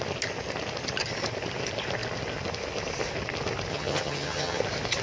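A person chewing and smacking food with wet mouth sounds, dotted with small irregular clicks.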